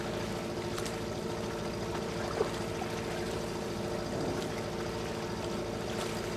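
Longtail boat engine running steadily at low revs, an even hum over the wash of water, with one brief sharp knock about two and a half seconds in.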